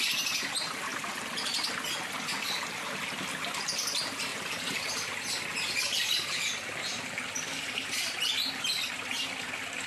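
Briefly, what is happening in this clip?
A flock of small parrots chattering in a dense run of short, high chirps over the steady sound of running water.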